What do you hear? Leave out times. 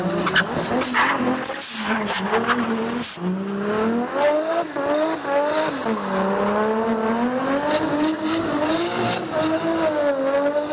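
Nissan 180SX with a swapped Toyota 2JZ straight-six driven hard while drifting, the revs climbing and dropping over and over, with the tyres squealing.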